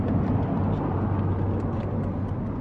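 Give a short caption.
Outdoor vehicle noise with a steady low engine hum and a few faint clicks.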